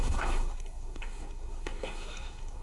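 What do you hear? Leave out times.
Close-miked chewing and lip-smacking of a person eating spiced rice and chicken by hand, full of wet mouth clicks.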